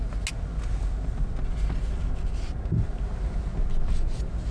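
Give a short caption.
Steady low rumble of a car, with scattered sharp clicks and knocks over it.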